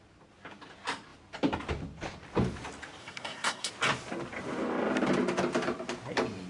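Clicks and knocks of a hotel room door being unlocked and opened, with thick jacket fabric rustling close to the microphone through the second half.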